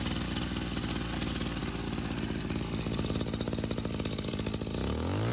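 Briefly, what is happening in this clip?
Mitsubishi TL26 brush cutter's 26 cc two-stroke engine on a test start.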